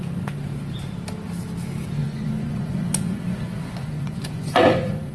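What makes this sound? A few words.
knock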